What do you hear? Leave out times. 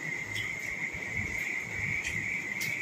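A steady high-pitched whine or trill, with faint scattered clicks of fingers and food against steel plates as rice is eaten by hand.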